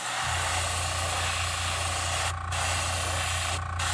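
Airbrush spraying paint in a steady hiss that breaks off briefly twice, over a steady low motor hum that starts just after the spraying begins.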